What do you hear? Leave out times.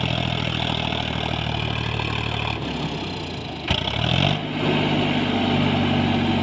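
Sonalika MM-39 tractor's diesel engine running under load, hauling a brick-laden trolley.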